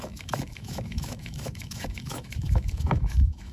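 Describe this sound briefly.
Hand screwdriver turning brass screws into the plastic housing of an RV toilet: a run of small clicks and creaks from the screw and plastic.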